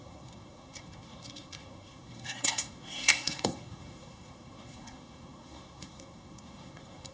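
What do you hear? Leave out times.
Light clicks and small metallic clatter of a screwdriver and a laptop hard drive in its metal frame being handled and worked on, in scattered bursts.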